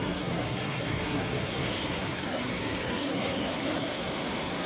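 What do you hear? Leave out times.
Airbus A400M's four turboprop engines and eight-bladed propellers passing low overhead: a loud, steady drone whose tones slide slowly down in pitch as the aircraft goes over.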